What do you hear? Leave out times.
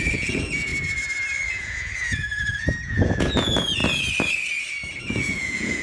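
Fireworks going off.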